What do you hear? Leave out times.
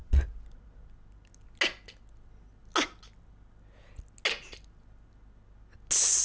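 Beatboxed mouth-percussion sounds recorded one at a time with pauses between.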